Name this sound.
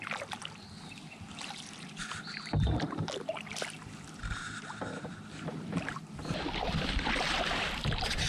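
kayak paddle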